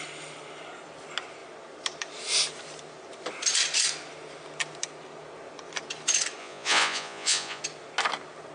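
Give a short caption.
9mm cartridges being pressed one by one into a Glock 17 magazine, a sharp click as each round seats, with the odd clink of brass on the metal shelf.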